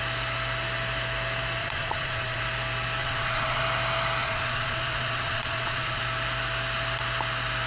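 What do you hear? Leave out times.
Cooling fan of a Deess IPL hair-removal handset spinning up as the device switches on.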